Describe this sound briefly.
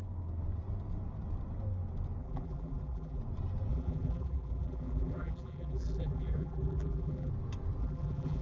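1975 Chevrolet Corvette's V8 engine running while under way, a steady low rumble heard from inside the cabin.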